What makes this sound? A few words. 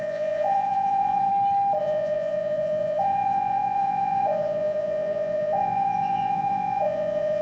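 level crossing alarm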